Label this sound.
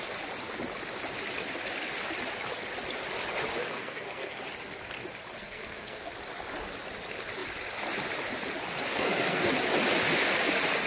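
sea waves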